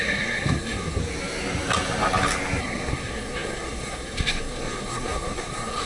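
Cotton swab rubbing leftover thermal paste off the copper cold plate of an AIO cooler's pump block: a faint scratching, with a few light clicks from handling the block.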